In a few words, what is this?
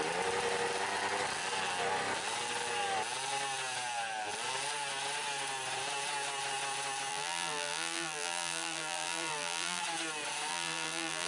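motorcycle engine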